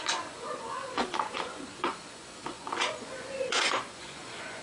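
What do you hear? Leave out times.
Irregular metallic clicks and clinks, some with a short ring, from a small hand tool working bolts into the metal bracket under an office chair seat as they are tightened.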